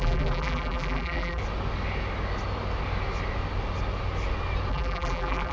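Wind rumbling steadily on an outdoor microphone, with faint bird calls in the background a few times.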